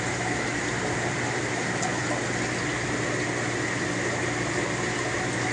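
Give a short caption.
Steady running-water and pump noise from aquarium filtration and aeration, with a low electric hum underneath.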